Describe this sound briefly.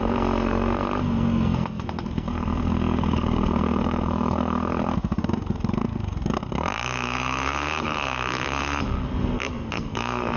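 Yamaha WR125's single-cylinder four-stroke engine under constantly changing throttle while riding a trail, revving up and easing off again and again.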